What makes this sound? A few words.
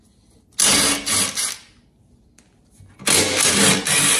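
cordless drill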